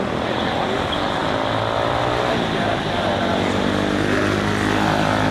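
Airliner jet engines running at the airport, a steady whine with a tone that rises in pitch about a second or two in.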